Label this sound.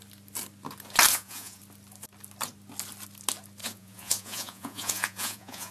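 slime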